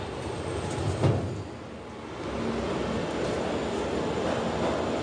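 Moscow Metro train at the platform: a steady rumble and hiss of the train and station, with one sharp thump about a second in.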